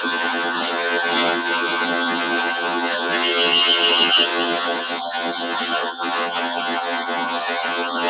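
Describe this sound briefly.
Five-axis CNC machining centre tapping a G3/8 thread under flood coolant: a steady hiss of coolant spray over a thin machine whine.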